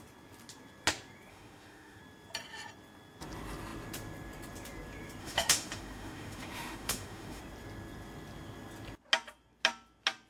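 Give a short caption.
Kitchen knife cutting red pepper and other vegetables on a cutting board.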